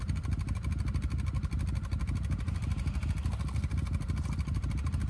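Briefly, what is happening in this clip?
A vehicle engine running hard, a fast pulsing drone.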